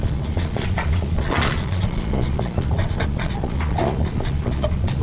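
Marker pen scratching across paper in short strokes, lettering a heading in block capitals, over a steady low hum.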